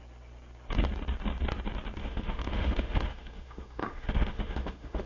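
Dense, irregular clicking and crackling coming through a voice-chat line over a low steady hum. It starts about half a second in and thins out near the end.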